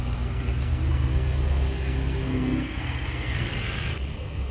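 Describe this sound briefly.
Several luxury cars driving slowly past one after another, their engines running, with people talking around them.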